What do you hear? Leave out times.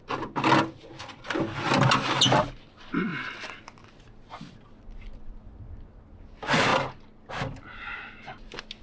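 Irregular thunks and knocks, with stretches of scraping and rattling, from hand work on a school bus: a metal side panel handled and boards and debris pulled from under the bus.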